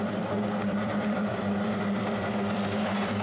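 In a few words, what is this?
outboard motor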